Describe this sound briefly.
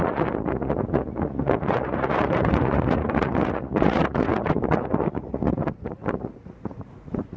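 Wind buffeting the microphone in gusts on the open deck of a paddle steamer under way.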